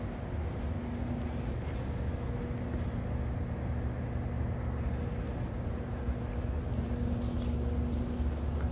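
Steady low rumble and hum of an underground metro station's ambience, with a faint humming tone that drops out and returns.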